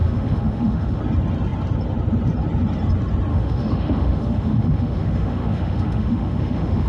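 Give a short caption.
Steady low rumble of a car driving along a road, engine and tyre noise heard from inside the cabin.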